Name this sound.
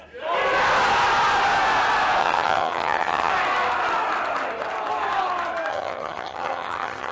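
crowd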